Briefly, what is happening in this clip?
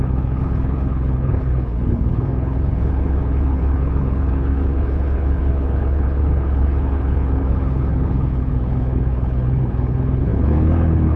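A vehicle engine running steadily with rumbling road noise while driving on a gravel road.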